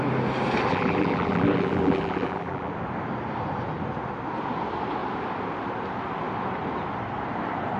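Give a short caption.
Steady rushing outdoor background noise.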